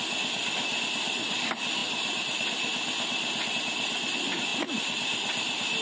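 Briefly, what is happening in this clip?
Axes striking wood as logs are split by hand.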